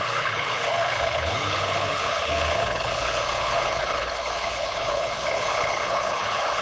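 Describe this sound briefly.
Cordless power tool cutting through a car's steel exhaust pipe at the catalytic converter, running continuously at a steady pitch and level.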